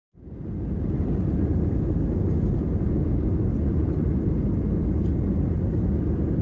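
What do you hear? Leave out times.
Airbus A320-family airliner's jet engines heard from inside the cabin during takeoff.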